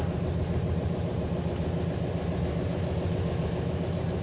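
Tour boat's engine running steadily under way, a continuous low rumble.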